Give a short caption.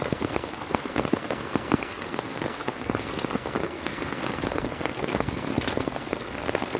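Heavy rain falling steadily, a dense patter of countless drops striking surfaces.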